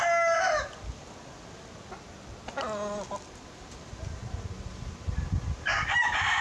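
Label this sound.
rooster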